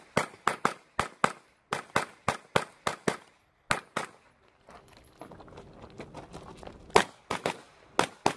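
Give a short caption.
9mm pistol-caliber carbine fired in rapid pairs and strings of shots.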